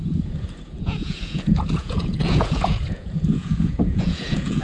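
Wind rumbling on the microphone, with light knocks and water sounds around a kayak.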